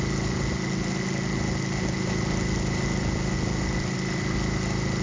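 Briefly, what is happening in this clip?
Kawasaki Vulcan 900 Classic SE's V-twin engine running steadily while cruising, its note creeping slightly higher over the stretch.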